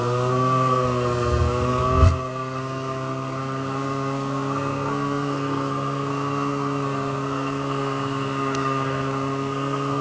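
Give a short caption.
Snowmobile engine running at steady speed for long stretches.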